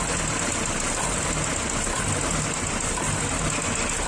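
Ford Laser's carbureted four-cylinder engine running with its exhaust pipe broken apart at the front resonator, so the exhaust is very noisy. The running is steady, with a light regular pulse about once a second.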